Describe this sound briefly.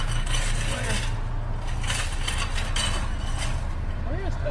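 Car engine idling steadily close by, a low even rumble.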